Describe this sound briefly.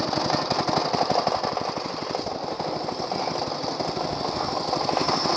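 Small gas engine of a motorized wagon running at speed with a steady pitch.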